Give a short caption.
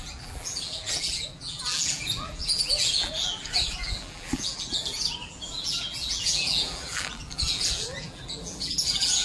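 Small birds chirping and twittering in many short calls, over a low rumble.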